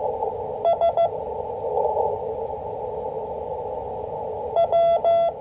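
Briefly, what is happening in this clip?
Morse code on a single steady tone from an Icom IC-718 HF transceiver receiving W1AW's 5 words-per-minute code practice. Each character is keyed as a quick group of dots and dashes.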